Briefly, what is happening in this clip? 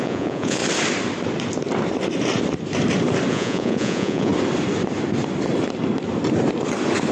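Diwali firecrackers and fireworks going off all around without pause: a dense, continuous crackle of many small bangs, with louder single blasts now and then.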